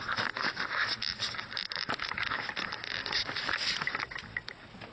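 Footsteps with scratchy, clicking handling noise from a handheld camera being carried while walking, easing off near the end.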